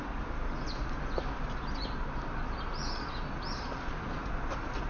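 Small birds chirping: a scatter of short, high calls over a steady low outdoor rumble.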